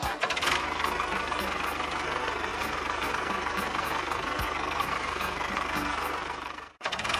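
Tractor engine starting and running steadily with an even, regular knock. It dies away about seven seconds in and starts up again straight after.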